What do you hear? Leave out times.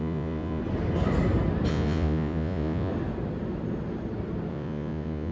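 Subway train running on the rails out of view.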